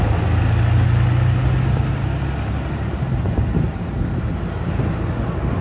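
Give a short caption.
Mercedes-Benz O530 Citaro city bus with its OM906hLA six-cylinder diesel pulling away from the stop.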